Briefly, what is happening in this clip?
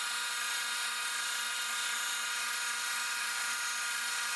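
Grizzly G0602 metal lathe running with the chuck spinning, a steady whine from its motor and drive.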